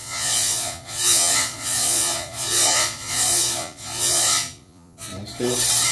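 A coarse 120-grit diamond sharpening plate on a guided knife-sharpening jig rasps back and forth across the steel edge of a fish cleaver, about two strokes a second, with a short pause around the middle. These are sweeping strokes that even out the edge at the rough-grit stage.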